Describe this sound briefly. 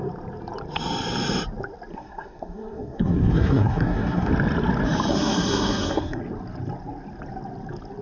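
Scuba diver breathing through a regulator underwater.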